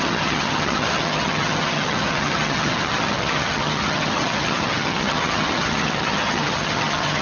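Muddy floodwater rushing fast down a swollen creek channel, a steady churning flow of water with no let-up.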